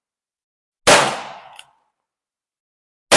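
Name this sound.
revolver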